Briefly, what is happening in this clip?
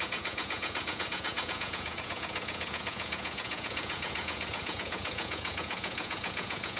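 Pneumatic air tool hammering rapidly and without a break on a semi truck's driveline yoke.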